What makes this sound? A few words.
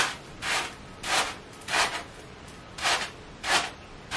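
hair brush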